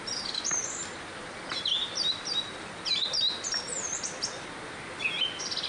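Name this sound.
river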